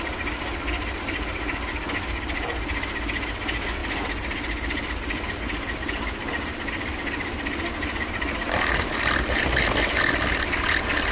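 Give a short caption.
Night ambience by a railway: a steady high chorus of insects such as crickets with a constant hiss and a faint steady hum.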